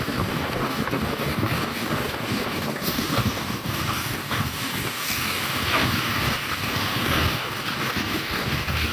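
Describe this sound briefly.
City bus heard from inside while driving on a wet road: steady engine and tyre noise.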